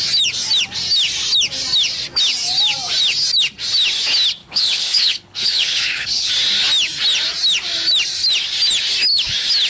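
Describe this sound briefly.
Garangan (mongoose) lure call.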